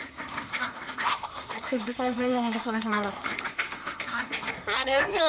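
Women's voices: a drawn-out vocal sound around the middle, then bursts of laughter near the end, over light rustling and clicking.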